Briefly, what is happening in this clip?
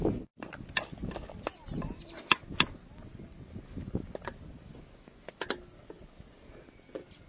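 Kitchenware being handled: scattered clinks and knocks of pots, dishes and cutlery, with a couple of louder low thumps.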